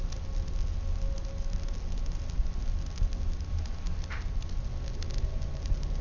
poznan, windy hill district, bathroom - soap bubbles crackle
sound of popping soap bubbles in the bathtub. also creaking of my slippers. and although the recording was made inside, sounds of cars and motorbikes can be heard through the air shafts...